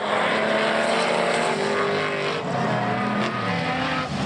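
Several dirt-track race car engines running hard together as the pack races past, their pitches rising and falling as the drivers work the throttles, over the noise of tyres on dirt.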